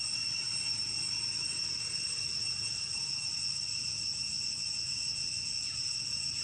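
A steady, unbroken high-pitched whine holding one pitch with a higher overtone, over a low, even rumble. No animal calls stand out above it.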